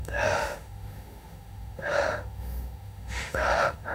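Three faint, breathy inhalations about a second and a half apart: a person sniffing perfume freshly sprayed on the skin to judge its scent.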